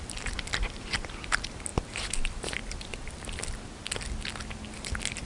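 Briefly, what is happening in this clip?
Russian Blue cat chewing and biting a piece of baked potato with the skin on.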